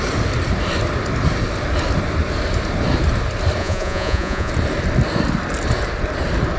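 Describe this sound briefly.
Wind rushing over the microphone of a camera on a moving bicycle, a steady low buffeting noise.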